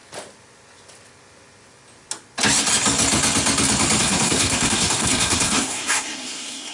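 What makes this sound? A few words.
car engine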